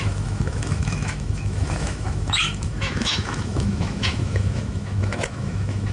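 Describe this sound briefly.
Budgerigars chirping in short scattered calls while they bathe.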